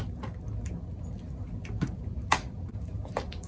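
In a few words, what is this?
slime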